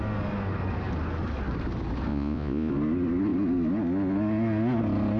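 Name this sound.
dirt bike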